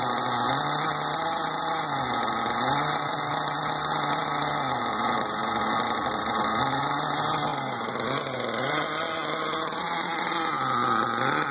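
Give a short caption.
Small .21 two-stroke nitro glow engine in an RC car running on its first start.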